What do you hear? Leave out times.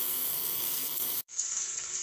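Kosher-salted salmon fillets frying in avocado oil in an electric skillet, sizzling steadily.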